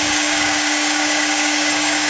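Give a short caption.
CNC wood lathe at work turning a wooden leg, its motors running with a steady whine and hum.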